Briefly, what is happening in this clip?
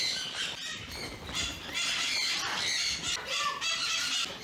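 A flock of parrots screeching and squawking at once, a continuous high-pitched din of many overlapping calls.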